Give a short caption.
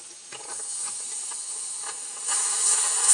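Live steam hissing from a Retrol model steam engine's boiler as its valve is opened. A few light metal clicks come first.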